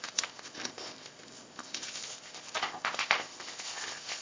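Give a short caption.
A sheet of paper being folded and creased by hand into a paper airplane: irregular rustling and crinkling, with sharp crackles as folds are pressed flat.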